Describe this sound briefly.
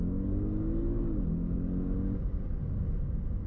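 Audi S8 Plus's twin-turbo 4.0-litre V8 running.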